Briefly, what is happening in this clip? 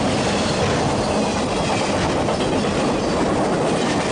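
Autorack freight cars rolling past close by: a loud, steady rumble of steel wheels on rail, with faint high wheel squeals coming and going.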